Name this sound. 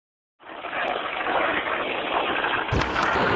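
skateboard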